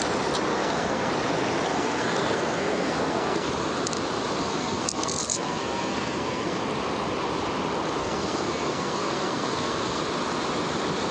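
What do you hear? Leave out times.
River water rushing steadily over a rocky riffle, with a few brief higher splashes and trickles now and then.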